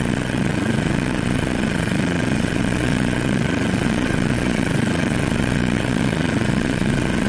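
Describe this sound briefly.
Small gasoline engine on a floating gold dredge, running steadily at constant speed to drive the dredge's water pump, with an even low pulsing.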